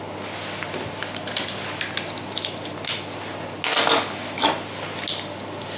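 Small plastic USB devices being handled on a wooden table: a scatter of light clicks and taps, with a louder clatter about three and a half seconds in.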